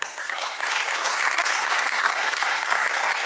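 Audience applauding: a few scattered claps that swell into full, steady applause about half a second in.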